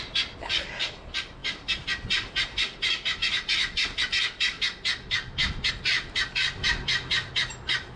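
Guinea fowl calling in a continuous rapid, harsh chatter, about four or five calls a second: agitated flock calling, upset at being split by a fence.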